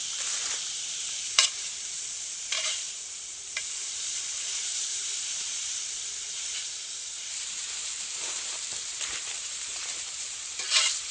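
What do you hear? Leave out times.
Muskrat meat frying in a cast-iron skillet, a steady sizzle broken by a few sharp clicks of a metal spatula against the pan.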